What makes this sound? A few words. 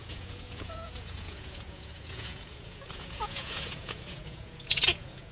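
animal call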